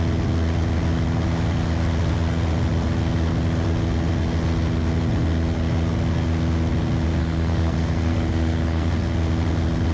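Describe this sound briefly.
Cessna 172's piston engine and propeller running steadily during the climb-out after takeoff, an even drone with no change in pitch or level.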